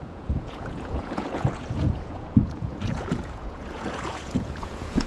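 Water lapping and splashing beside a small boat, with scattered short knocks. A hooked fish thrashes at the surface about three and a half seconds in.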